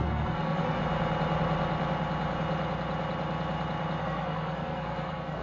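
A coach bus engine idling with a steady low rumble.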